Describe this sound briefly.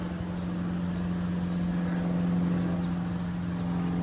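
A steady, low machine drone from an engine or motor, slowly growing louder.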